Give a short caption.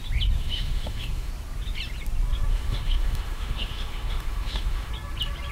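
Birds chirping in the background, many short high calls scattered throughout, over a low room rumble.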